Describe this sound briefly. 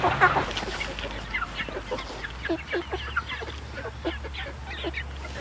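A flock of chickens in a chicken tractor clucking and squawking, with many short calls overlapping.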